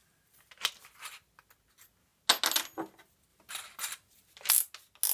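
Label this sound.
power drill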